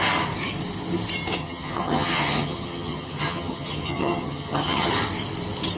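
Paneer cubes sizzling in hot mustard oil in a metal wok, with a metal spatula scraping and knocking against the pan several times as the fried cubes are lifted out into a steel bowl.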